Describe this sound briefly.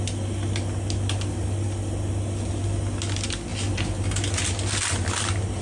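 Light taps and handling noises over a steady low hum.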